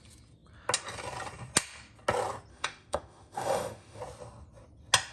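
Paper rubbing under hands as a glued sheet of patterned paper is pressed and smoothed onto a cardstock card base: several scratchy passes starting about half a second in, with a few sharp taps and clicks.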